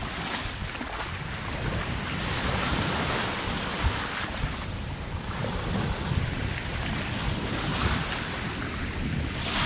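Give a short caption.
Small waves washing up over sand in shallow surf, the hiss swelling and easing with each wash.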